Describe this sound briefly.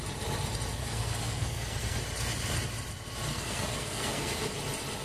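Truck's diesel engine running inside the cab as the truck turns slowly across a lot.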